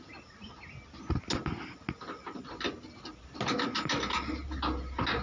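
Scattered metallic clicks, taps and knocks of hand tools on the truck's steering and hydraulic parts, sparse at first and coming thick and fast from about three and a half seconds in, when a low hum also starts.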